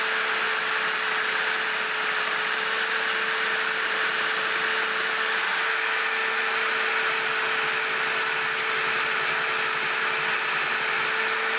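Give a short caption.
Einhell RT-BS 75 electric belt sander running steadily at a constant speed, with an even motor hum under the belt noise.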